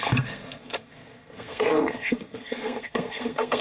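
Irregular sharp knocks and clatter against a plastic container as slime is mixed in it, the loudest knock just after the start, with a short lull about a second in.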